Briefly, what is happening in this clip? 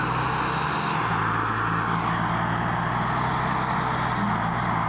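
Two diesel tractor engines, a Mahindra Arjun and a New Holland, running hard under load as they pull against each other on a chain. The engine note dips and recovers several times as the load shifts.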